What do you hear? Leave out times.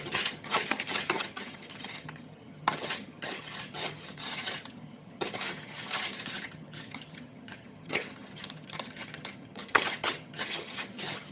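Plastic scoop digging and sifting through pellet cat litter in a plastic litter box: dry granules rustling, scraping and pouring in irregular bursts.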